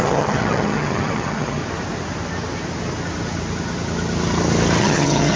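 Road traffic passing: vehicle engine and tyre noise that swells near the start and again near the end, with a low steady engine hum underneath in the second half.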